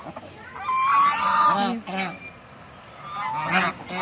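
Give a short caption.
A flock of white domestic geese honking in three loud bouts with short pauses between them.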